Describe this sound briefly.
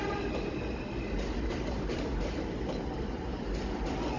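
R142 subway train running through the station at speed without stopping: steady, loud rumble and clatter of wheels on rail. A thin high wheel squeal comes and goes.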